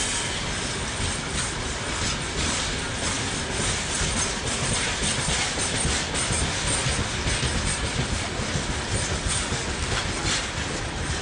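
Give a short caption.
Freight train's gondola wagons rolling past at close range, their wheels clattering over the rail joints in a steady run of clicks and rumble.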